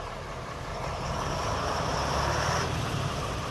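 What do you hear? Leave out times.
The twin-turbo air-cooled V8 diesel of a 1988 Iveco 260.30 6x6 tipper truck running steadily up close.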